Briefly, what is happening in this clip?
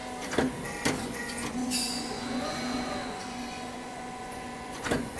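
Garage door track roll forming machine's punching station running: a steady machine hum.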